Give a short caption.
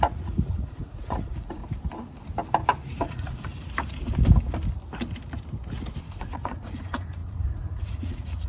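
Irregular small clicks and knocks of metal and plastic as a replacement high pressure fuel pump is handled and wiggled into its mount on the engine.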